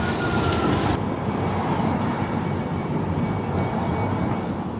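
Low rumble of a passing vehicle, swelling early and then fading away.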